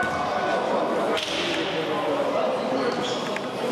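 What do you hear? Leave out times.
Basketball being dribbled and played on a hard gym floor, with shouting voices echoing in a large hall.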